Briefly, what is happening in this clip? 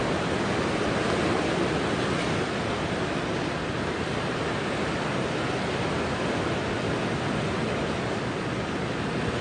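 Steady wash of sea waves, an even rushing noise that swells and eases slightly in level.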